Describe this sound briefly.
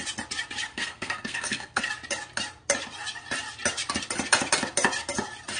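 Metal spoon stirring a thick honey mustard dressing in a small stainless steel bowl.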